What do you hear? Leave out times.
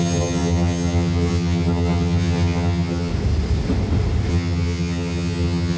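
Shin-Keisei 8800 series electric commuter train passing on a curve: a steady, loud rumble of wheels on rails.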